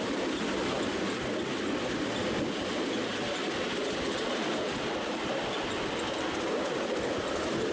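Ride-on miniature railway train running along the track, heard from a passenger car: a steady noise of wheels on rails with light, fast clicking throughout.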